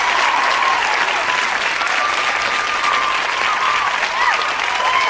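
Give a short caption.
A large audience applauding with cheering voices over the clapping.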